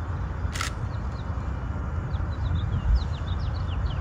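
Small birds chirping in quick, short calls, most of them in the second half, over a steady low rumble. A single sharp click comes a little under half a second in.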